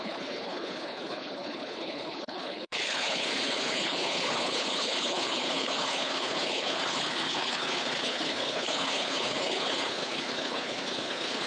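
Diesel locomotive engine running steadily as Ontario Southland Railway unit 181 approaches. It follows, with an abrupt change about two and a half seconds in, a quieter steady rumble from a freight train passing a level crossing.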